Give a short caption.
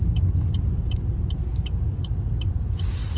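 Car cabin while driving: steady engine and tyre rumble.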